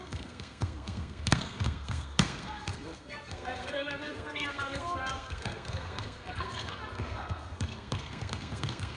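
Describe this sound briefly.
Futsal ball being kicked and bouncing on a sports-hall floor, sharp thuds echoing in the hall, with players and spectators calling out.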